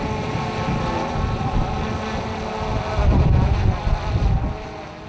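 Erupting volcanic vent heard close up: a lava fountain rumbling and spattering, with wind buffeting the microphone. A louder surge of deep rumble comes about three and a half seconds in, and the sound fades away near the end.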